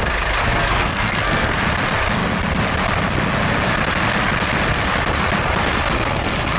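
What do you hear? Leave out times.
David Brown 990 loader tractor's engine idling steadily.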